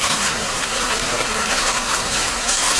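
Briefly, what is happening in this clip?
An electric power tool working wood, a steady motor hum under rough noise, as in the camper build-out.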